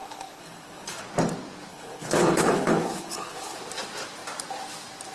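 Metal clunks and knocks of a Ferguson tractor's crown wheel carrier being worked into the rear axle housing by hand: one sharp knock, then a cluster of louder clanks about halfway through.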